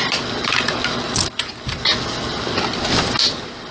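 A run of irregular light clicks and taps from objects being handled, with a sharper click about three and a half seconds in.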